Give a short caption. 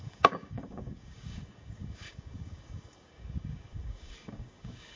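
Dark reclaimed wooden boards being shifted and pressed on a wooden workbench.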